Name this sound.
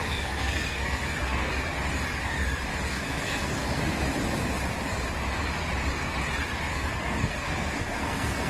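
train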